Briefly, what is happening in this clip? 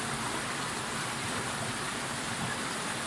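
Water rushing out of culvert pipes under a concrete dam and churning in the pool below: a steady, even rush.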